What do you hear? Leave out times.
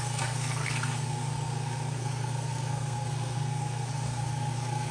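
Canned coconut milk pouring into a frying pan of sautéed aromatics.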